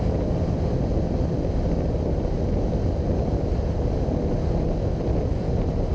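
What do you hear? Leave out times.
A vehicle under way, heard as a steady low engine drone under loud wind rumble on the microphone.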